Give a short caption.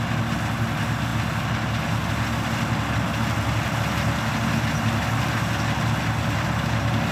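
Older New Holland combine harvester cutting barley: its diesel engine and threshing machinery running steadily, growing gradually louder as it comes closer.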